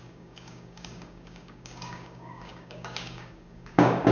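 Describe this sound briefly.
Small metallic clicks and scrapes as a Chinese PCP air-rifle valve is unscrewed by hand from its threaded bushing on the rifle frame.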